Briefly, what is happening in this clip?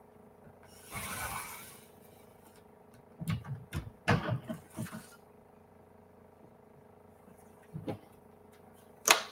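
A 12-inch straight-blade paper trimmer cutting a sheet of patterned scrapbook paper: sharp clicks and knocks as the paper is set against the rail and the cutting head is handled, a short sliding hiss, and a run of small clicks and scrapes as the blade runs through the cut.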